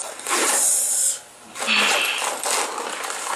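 Zipper on a JanSport backpack being pulled in two long runs, about half a second in and again near the middle, with the rustle of the bag's fabric.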